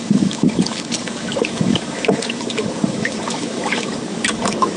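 Water lapping and sloshing against the hull of a small wooden outrigger canoe, with scattered small splashes and knocks, the sharpest about two seconds in.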